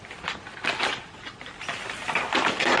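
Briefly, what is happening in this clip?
Plastic wrapping and bags of small plastic parts crinkling and rustling as a packaged kit is unwrapped and handled, in short irregular bursts with brief lulls.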